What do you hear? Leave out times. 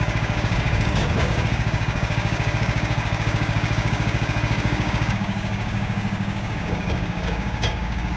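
Woodland Mills HM130 portable bandsaw mill running steadily, its gas engine driving the band blade through a red pine log, with a few sharp clicks along the way.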